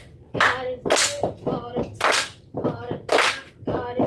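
Step-team routine: sharp hand claps and body slaps in a steady rhythm, about one every half second with every other hit louder, and short chanted voices between the hits.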